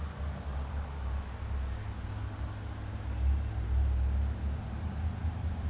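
A steady low rumble with a constant hum, without any distinct clicks or shots.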